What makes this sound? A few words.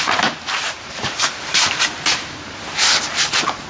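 rustling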